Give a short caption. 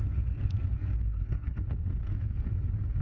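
Briggs & Stratton Animal single-cylinder four-stroke kart engine running at speed, heard from onboard.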